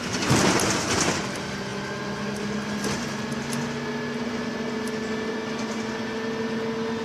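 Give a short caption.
On board a MAN 18.220 single-deck bus with Alexander ALX300 body on the move: the diesel engine and driveline hum steadily.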